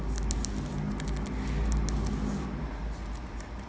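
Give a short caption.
Young budgie cracking millet seeds in its beak: a fast, irregular run of small dry clicks.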